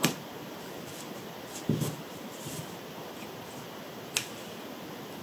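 Fiskars stainless-steel scissors snipping loops of sewing thread: two short, sharp clicks about four seconds apart, with a softer sound of handling between them, against near silence.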